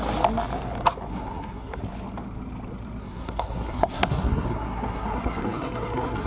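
Small fishing boat's outboard motor running steadily at trolling speed, a low continuous rumble with wind and water noise over it and a few sharp knocks.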